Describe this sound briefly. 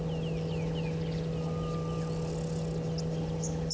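Outdoor bush ambience.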